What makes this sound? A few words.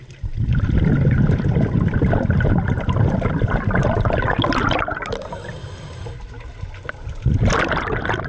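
scuba bubbles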